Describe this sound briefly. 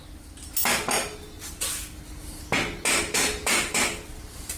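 Irregular knocks and clinks of hard objects being handled and set down.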